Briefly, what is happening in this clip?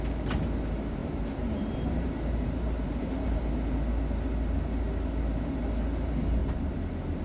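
VolksBus 17.230 OD city bus's Euro V diesel engine running at standstill, a steady low rumble.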